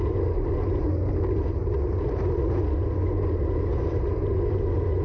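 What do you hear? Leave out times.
Steady wind rush and road noise on the microphone of a handlebar-mounted action camera on a road bike moving at about 22–23 mph, heavy and low.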